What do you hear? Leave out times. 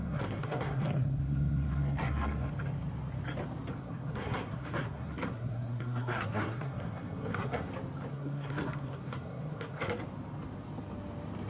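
Komatsu PC210 hydraulic excavator's diesel engine running steadily as it digs, with sharp knocks and clanks of the bucket striking soil and stones scattered throughout.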